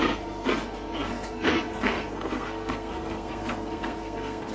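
A small crunchy pebernød (Danish spice cookie) being bitten and chewed: a string of short, irregular crunches. A faint steady hum runs underneath.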